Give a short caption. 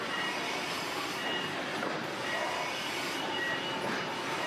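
Forge shop machinery running around a hydraulic forging press.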